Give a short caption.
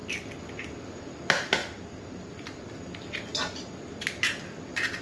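Large hens' eggs cracked against the rim of a stainless steel mixing bowl: a series of sharp taps and the crunch of breaking shell.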